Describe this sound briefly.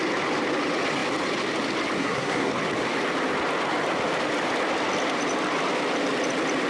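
Ride-on miniature park railway train running along its track: a steady rumble and rattle of small wheels on the rails and the wagons, with a faint steady high whine throughout.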